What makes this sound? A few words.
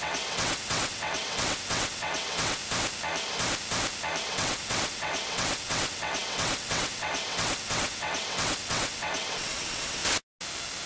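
static noise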